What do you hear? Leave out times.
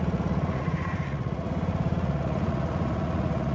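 Briggs & Stratton engine of a Craftsman LT2000 lawn tractor running steadily.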